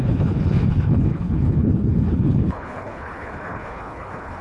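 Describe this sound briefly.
Jet aircraft engines rumbling loudly.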